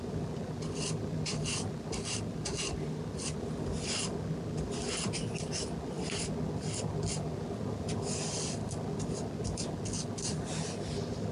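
Paintbrush brushing paint onto a corbel: faint short strokes in an uneven rhythm, roughly two a second.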